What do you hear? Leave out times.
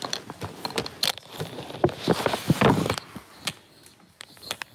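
Footsteps and a phone being handled against a jacket.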